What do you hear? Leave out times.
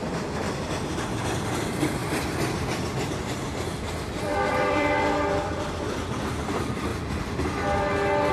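Norfolk Southern freight train approaching.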